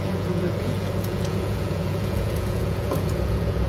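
Induction hob running with a steady low hum, with a light tap about three seconds in.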